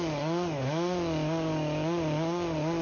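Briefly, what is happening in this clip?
Stihl MS 462 two-stroke chainsaw with a 25-inch bar ripping lengthwise through a dried Manchurian walnut log, running under load without a break. The engine pitch wavers constantly as the chain bites and dips briefly several times.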